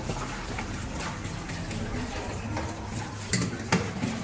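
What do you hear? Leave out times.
Tap water running into a steel sink while stainless-steel bowls and a colander are washed by hand.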